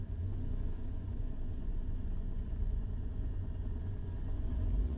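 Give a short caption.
Autozam AZ-1's small turbocharged three-cylinder engine running at low speed, heard from inside the cabin as a steady low rumble.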